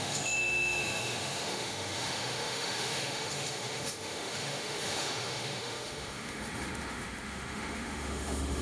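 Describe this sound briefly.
Drill press motor running steadily while its bit bores into a black pakkawood knife-handle block.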